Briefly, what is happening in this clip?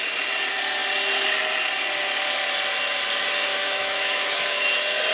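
BlitzWolf BW-AR182 cordless stick vacuum running on carpet with its floor brush, a steady motor whine of several tones over a rushing of air. The pitch wavers slightly now and then as the head is pushed back and forth.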